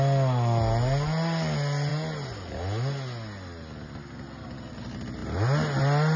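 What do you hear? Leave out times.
Small chainsaw cutting up dry branches.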